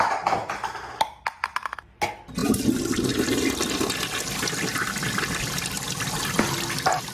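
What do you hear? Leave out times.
A toilet flushing.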